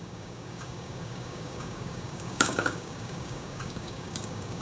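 Small clicks and taps from a Kodak Retina IIIc camera body and its small metal parts being handled, with a sharper cluster of clicks about two and a half seconds in, over a faint steady hum.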